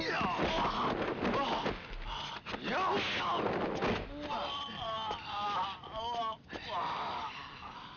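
Kung fu fight: fighters' shouts and pained grunts mixed with sharp dubbed punch and kick impacts. A run of wavering groans comes about five to six and a half seconds in.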